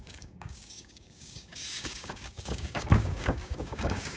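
Paper rustling and crackling as the pages of a printed book are turned, from about two seconds in.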